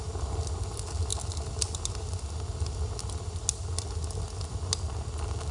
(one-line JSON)
{"title": "Çıralı, Turkey - Mevlüts Stove", "date": "2018-12-19 13:30:00", "description": "Recorded with a Sound Devices MixPre-3 & a pair of DPA 4060s", "latitude": "36.41", "longitude": "30.47", "altitude": "8", "timezone": "Europe/Istanbul"}